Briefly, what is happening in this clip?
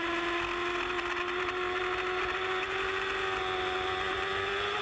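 Yamaha R6 inline-four sport bike engine running at high revs at racing speed, its pitch rising and falling gently through the corners.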